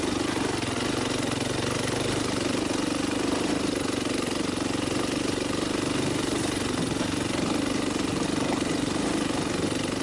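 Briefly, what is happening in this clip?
KTM dirt bike engine running steadily under way.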